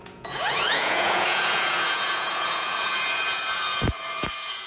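Evolution R185CMS-Li 18 V cordless sliding mitre saw with a multi-purpose blade spinning up with a rising whine, then cutting steadily through a clamped workpiece. Two short knocks come near the end.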